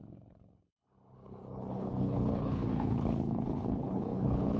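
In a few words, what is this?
motorcycle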